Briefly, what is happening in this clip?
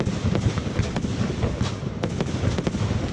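Fireworks display.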